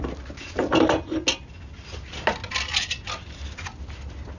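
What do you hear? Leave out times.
Metal parts of an old Riga-12 moped frame clinking and knocking as they are unbolted and handled, in irregular bursts of clatter with quieter pauses between.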